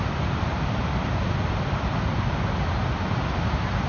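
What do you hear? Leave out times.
Ocean surf breaking on a sandy beach, a steady rush with no single wave standing out, over a low rumble of wind on the microphone.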